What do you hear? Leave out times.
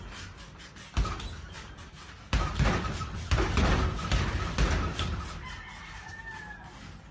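Gloved punches landing on a hanging heavy bag.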